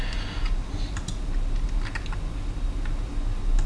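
A handful of scattered soft clicks from a computer mouse and keyboard, over a faint steady low hum.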